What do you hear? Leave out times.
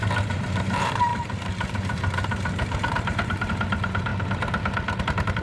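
Single-cylinder Kubota ZT140 diesel of a two-wheel walking tractor running steadily with a fast, even chugging beat while it hauls a trailer loaded with rice sacks.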